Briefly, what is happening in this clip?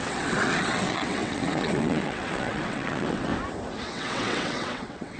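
Hiss and scrape of sliding over packed snow on a groomed slope, swelling and easing with the turns, with wind buffeting the microphone.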